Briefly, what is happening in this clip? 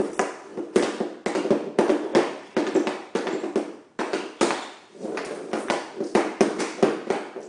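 Hockey stick blade working a 6-ounce rubber puck on plastic dryland flooring tiles.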